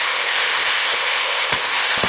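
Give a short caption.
Jute leaves frying in oil in a metal wok, a steady sizzling hiss.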